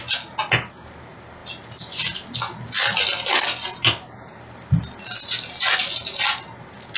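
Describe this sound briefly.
Hockey card packs being opened and handled.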